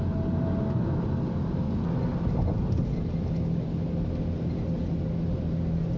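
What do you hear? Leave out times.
An engine running steadily with a low hum.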